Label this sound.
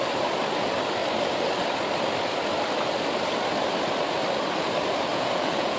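river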